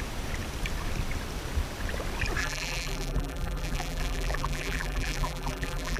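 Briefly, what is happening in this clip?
Small sea waves lapping and sloshing against a camera held at the water's surface.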